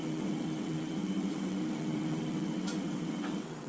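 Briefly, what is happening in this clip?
A small electric appliance's motor hums steadily with a low two-note drone.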